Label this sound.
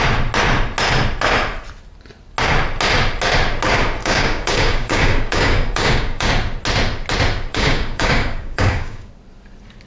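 hammer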